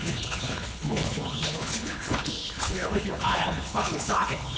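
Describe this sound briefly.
Scuffs, knocks and scrapes of someone scrambling over rock with a phone in hand, the handling rubbing against the microphone, with a few faint low voices now and then.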